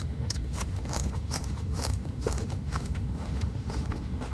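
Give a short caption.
Close-miked chewing and tearing of crunchy boiled pig's head meat, with many short crackles and clicks over a steady low rumble.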